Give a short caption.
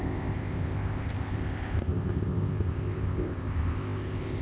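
BMW S1000RR-family inline-four superbikes with Akrapovic exhausts riding past on a highway, several engine notes falling in pitch as each one goes by, over a steady low rumble of engines and traffic.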